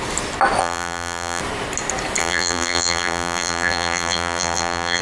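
Filtrate dripping from a filter funnel's stem into a glass conical flask as the cobalt yellow mixture is filtered: a scatter of faint, irregular plinks, with one louder tap about half a second in.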